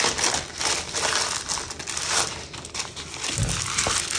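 Clear plastic packaging of a diamond painting kit crinkling as it is handled, with a soft low thump about three and a half seconds in.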